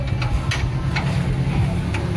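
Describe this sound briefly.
A steady low mechanical hum under scattered sharp metallic clicks and clinks from hand work on a car's front suspension.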